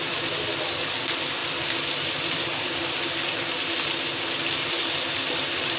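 Chopped onion and capsicum sizzling steadily in oil in a kadai, left unstirred, with one sharp pop about a second in.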